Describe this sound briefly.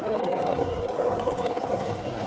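Freebord wheels rolling on asphalt at speed.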